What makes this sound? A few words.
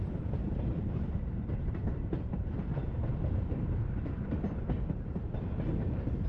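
freight train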